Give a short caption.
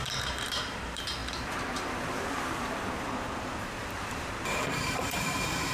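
Metal clinking and tapping as a gas regulator is fitted to an LPG cylinder.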